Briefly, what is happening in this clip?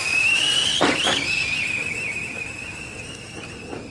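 The Kyosho Outrage RC truck's Titan 550 12-turn brushed electric motor whining. Its pitch climbs and falls again and again as the truck speeds up and slows down.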